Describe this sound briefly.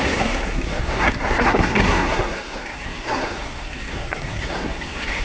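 Downhill mountain bike descending a wet dirt trail: steady tyre rolling noise with rattles, clicks and knocks from the chain and suspension, and wind on the microphone.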